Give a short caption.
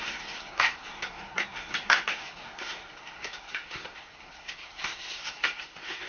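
Cardboard advent calendar doors being pried and torn open and chocolates pushed out of the plastic tray: an irregular run of crackling, rustling and small clicks.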